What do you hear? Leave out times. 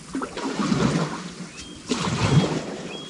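Canoe paddle strokes in water.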